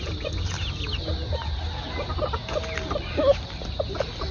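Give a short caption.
A flock of Rhode Island Red hens clucking quietly while foraging, with many short, falling high-pitched calls scattered throughout.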